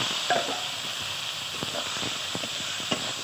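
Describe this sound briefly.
Garlic, dried red chillies and green chillies sizzling in hot oil for a tempering (chhunka), a steady frying hiss with scattered light clicks of stirring in the pan.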